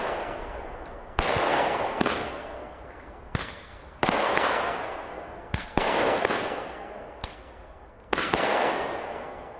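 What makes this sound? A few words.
firework battery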